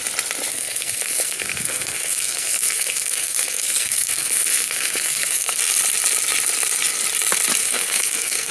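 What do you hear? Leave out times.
Bratwursts, onions and peppers sizzling in a small stainless steel pot over a campfire: a steady frying hiss with scattered small crackles.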